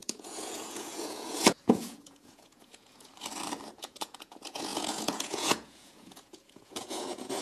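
Knife blade slitting and tearing the packing tape on a cardboard parcel, in several scratchy stretches with a few sharp clicks.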